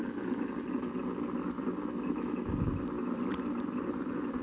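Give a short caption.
Steady low mechanical hum, like an engine or motor running at idle, with no change in pitch.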